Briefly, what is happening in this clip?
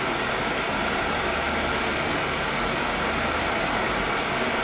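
Oxy-propane torch flame hissing steadily as it heats a small case-hardened mild-steel part back up for another quench.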